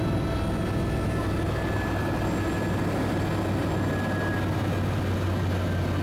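Eurocopter EC130 tour helicopters running on the ground: a steady turbine whine over the low hum of the turning rotors.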